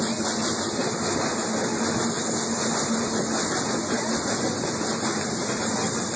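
Steady running noise of a heritage train heard from an open passenger car: an even rushing hiss of wheels and air, with a constant low hum underneath.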